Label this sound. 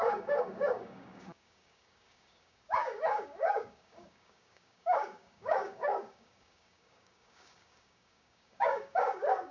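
dog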